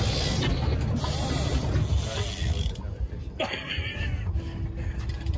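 Fishing reel ratcheting and clicking as an angler fights a hooked chinook salmon on a heavily bent rod, over a steady low rumble.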